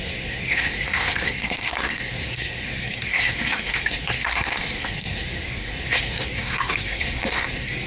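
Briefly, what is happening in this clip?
Clear slime mixed with green eye shadow being stretched, folded and squeezed by hand: faint sticky clicks and crackles in irregular clusters as it pulls apart and presses back together.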